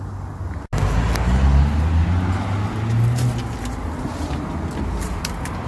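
Engine of a road vehicle running nearby, its low pitch drifting up and down, with a brief dropout in the sound about half a second in. Light footsteps on a leaf-strewn path tick over it.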